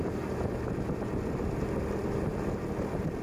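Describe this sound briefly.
An engine running steadily at a constant speed.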